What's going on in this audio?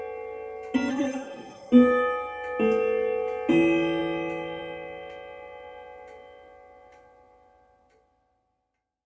Sound effects > Other mechanisms, engines, machines
CLOCKChim-Samsung Galaxy Smartphone, CU Grandfather Clock, Third Quarter Chimes Nicholas Judy TDC
A grandfather clock's third quarter chime.
Phone-recording, quarter, third-quarter